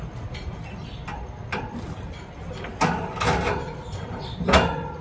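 A plastic feed cup being slid into its holder through the side of a wire bird cage. A few light clicks come first, then louder metallic rattles of the cage wire and its sliding cup door at about two and a half and four and a half seconds in.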